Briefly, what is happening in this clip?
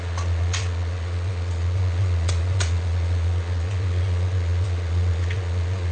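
An eggshell tapped sharply with a knife to crack it into a frying pan.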